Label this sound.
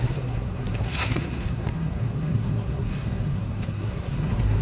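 car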